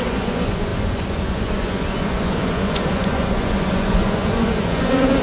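Honeybees of a freshly hived swarm buzzing in a steady drone over the open hive box, with the hum of single bees passing close now and then.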